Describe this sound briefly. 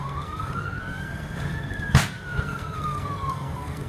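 Emergency vehicle siren wailing slowly.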